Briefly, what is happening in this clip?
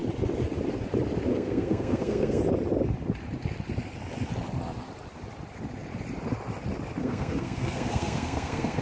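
Wind buffeting the microphone over the wash of sea waves against a rocky shore.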